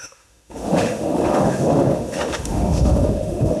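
Skateboard wheels rolling on rough pavement: a continuous low rumble with scattered clicks, starting under a second in after a brief hush.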